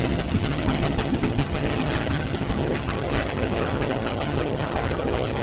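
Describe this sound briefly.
Passenger train running along the track, its wheels clattering over the rail joints in a steady clickety-clack over a continuous loud running noise.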